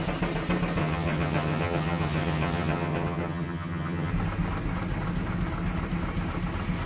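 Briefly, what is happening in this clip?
Frick 8x10 steam traction engine running steadily while driving a sawmill, with rapid, even exhaust beats and mechanical clatter.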